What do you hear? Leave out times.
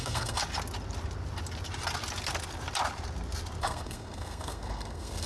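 Clear plastic toy bag crinkling and small plastic parts clicking as they are handled, with scattered sharp clicks. Underneath runs the steady low rumble of the car cabin.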